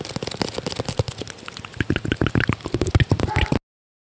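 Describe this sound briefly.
Close-miked ASMR hand sounds: fingers scratching, rubbing and tapping on and around a microphone and on a small wooden object, a dense crackle of quick small clicks.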